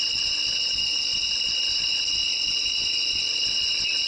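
Steady, high-pitched chorus of night insects, holding constant throughout.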